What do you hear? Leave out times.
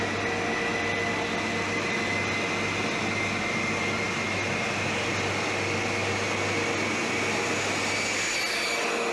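InterCity 125 high-speed train with its Class 43 power car and Mk3 coaches moving through the station.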